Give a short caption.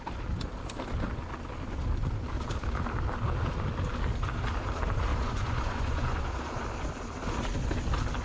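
Wind buffeting the action-camera microphone as a steady, fluctuating rumble, with scattered light ticks and clicks.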